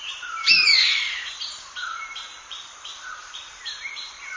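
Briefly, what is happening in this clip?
Indian pitta calling.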